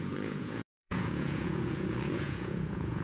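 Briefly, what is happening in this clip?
Several racing ATV engines revving hard and passing, their pitch repeatedly rising and falling as the riders accelerate and shift.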